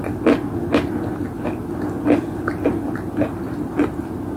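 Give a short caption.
Close-miked eating of milk soup from a plastic cup with a plastic spoon: faint chewing and irregular sharp clicks, over a low steady hum.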